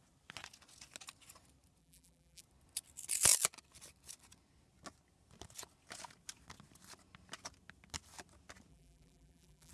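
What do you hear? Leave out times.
Stack of basketball trading cards being flipped through by hand: cards sliding and ticking against one another in a run of small clicks and scrapes.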